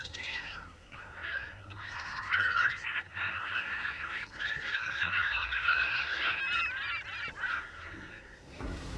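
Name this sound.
goose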